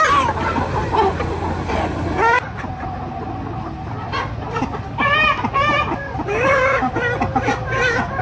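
A flock of chickens clucking, a string of short calls that often overlap.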